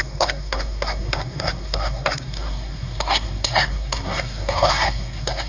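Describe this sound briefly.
Metal spatula stirring meat and vegetables in a metal cooking pot, knocking and scraping against the pot's sides in quick, irregular clicks, with the food sizzling faintly.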